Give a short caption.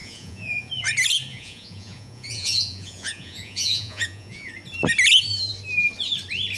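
Grosbeak starling (jalak rio-rio) calling.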